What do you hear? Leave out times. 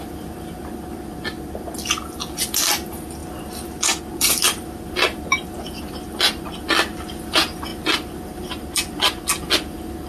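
Spicy bibim naengmyeon (cold noodles) being slurped and chewed close to the microphone: a steady run of short mouth clicks and smacks.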